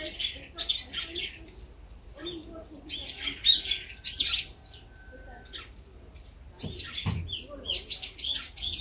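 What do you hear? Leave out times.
Eurasian tree sparrows chirping.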